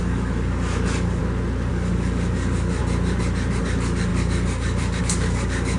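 Lathe-mounted sanding drum spinning steadily, with a wooden tankard handle held against it, sanding a curved indentation into the handle's end so it fits around the mug. The lathe's hum runs under the rubbing of wood on sandpaper.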